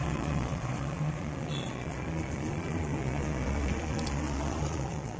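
Steady low rumble of a motor vehicle engine running, with road traffic noise.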